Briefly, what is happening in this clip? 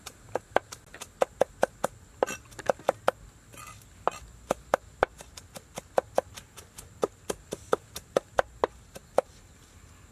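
A metal spatula scraping and clanking around a large metal wok, one clank ringing briefly.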